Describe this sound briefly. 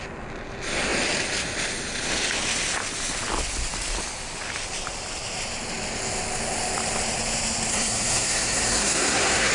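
Two small Nico Super Sprüher silver spark fountains spraying with a steady hiss.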